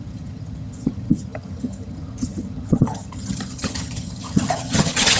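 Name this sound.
knocks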